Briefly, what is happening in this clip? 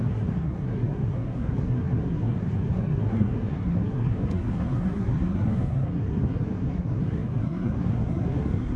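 Steady cabin noise of an Airbus A330-300 on approach: its Rolls-Royce Trent 700 turbofans and the rushing air, heavy and low, heard from a seat beside the wing.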